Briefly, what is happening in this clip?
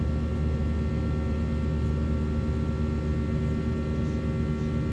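Cabin noise of a Boeing 737-800 climbing after takeoff: the steady, even sound of its CFM56 jet engines and the airflow past the fuselage, heaviest in the low end, with a few steady hums over it.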